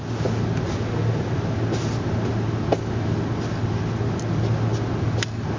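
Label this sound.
pistol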